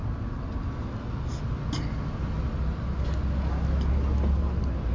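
Road traffic going by: a steady low rumble that swells about three seconds in as a vehicle passes, with a couple of sharp clicks between one and two seconds in.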